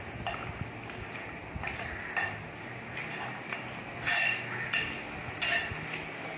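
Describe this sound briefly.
Mutton pieces being mixed by hand with yogurt and spice paste in a stainless steel bowl for marinating. The hand and meat knock against the steel in irregular light metallic clinks, a few at a time.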